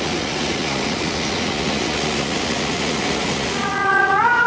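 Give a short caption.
Fire-engine siren: first a dense rumble of engine and street noise.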